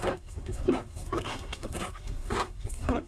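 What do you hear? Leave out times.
Chalk being chewed: a dense, irregular run of crunches and wet, pasty mouth sounds as the chalk is ground to paste, over a steady low hum.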